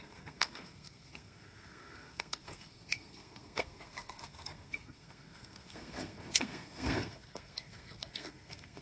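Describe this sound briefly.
Hand-pushed carving gouge cutting into wood: a run of irregular small crisp clicks and scrapes as the edge pares the grain and chips break away.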